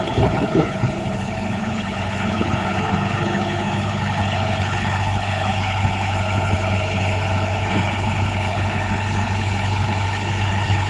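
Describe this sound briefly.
Komatsu PC75US mini excavator's diesel engine running steadily as it digs and swings.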